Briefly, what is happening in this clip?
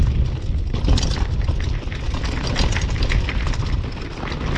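Mountain bike rolling down a rough dirt track: wind buffeting the microphone in an uneven low rumble, over the clatter and knocks of the bike on the bumps.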